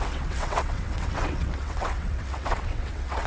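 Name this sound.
footsteps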